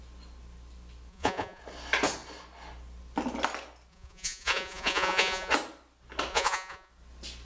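Metal clinks and clatter as aluminium extrusion and metal hardware are handled and shifted on a drill press table. There are several separate knocks, with a longer scraping rattle about halfway through.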